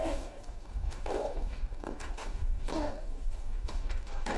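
Tennis ball struck back and forth in a rally: sharp knocks from racket hits and court bounces about every second, each with a brief echo, over a low rumble.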